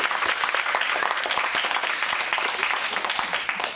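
A small audience clapping, a dense patter of many hands, that stops fairly abruptly near the end.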